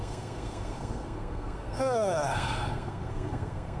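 A man breathes in, then lets out a long voiced sigh that falls in pitch, about one and a half seconds in. A steady low road rumble from a moving car's cabin runs underneath.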